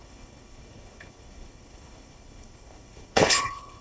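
A single shot from a Diana 54 Airking Pro spring-piston air rifle about three and a half seconds in: one sharp crack followed by a brief metallic ring.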